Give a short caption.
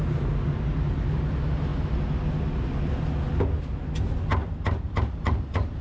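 Cleaver chopping pork on a chopping board.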